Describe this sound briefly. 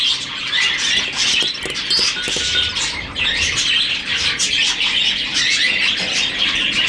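A budgerigar chick giving begging calls while being hand-fed: a rapid, continuous chirping.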